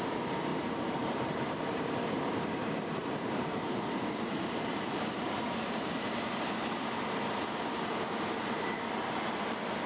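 Vactor 2100 combo sewer truck running with its jetter system working: a steady, loud machine drone of engine and water pump, with faint constant whines over it.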